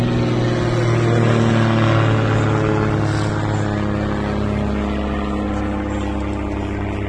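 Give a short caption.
A steady engine drone.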